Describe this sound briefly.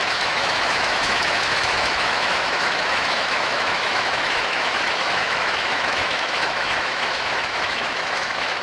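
Audience applauding.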